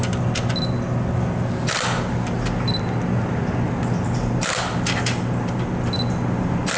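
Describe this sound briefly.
Still camera taking photos.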